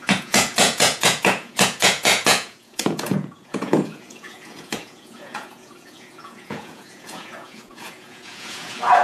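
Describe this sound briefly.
A hammer striking a scraper blade to chip up old kitchen floor tile.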